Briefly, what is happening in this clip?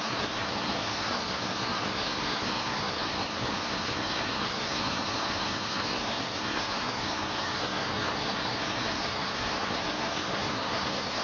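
Water pouring over a small concrete weir, a steady rushing splash.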